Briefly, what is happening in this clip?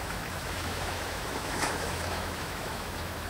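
Small sea waves lapping and splashing over a steady low hum, with a light wash of wind.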